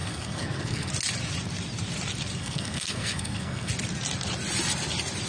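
Bangles on a wrist clinking twice, about a second in and again about three seconds in, as the hand picks among potted greens, over a low steady rumble.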